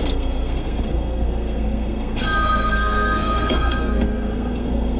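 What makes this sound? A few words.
telephone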